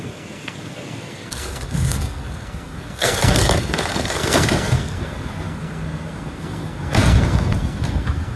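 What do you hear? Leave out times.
CAT excavator's bucket crushing and tearing a fiberglass underground fuel tank.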